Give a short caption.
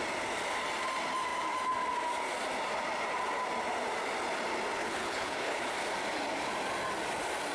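Freight train with semi-trailers on pocket wagons passing close on a curve.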